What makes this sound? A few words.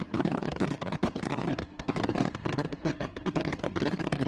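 fireworks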